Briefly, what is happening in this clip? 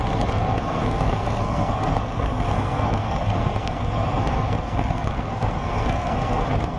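Steady wind rush and road noise on the microphone of a camera mounted on a road bike's handlebars, the bike rolling on asphalt at about 45 km/h.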